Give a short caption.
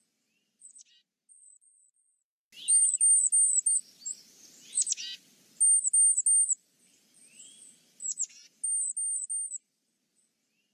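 Tufted titmouse calling: first two runs of quick whistled notes.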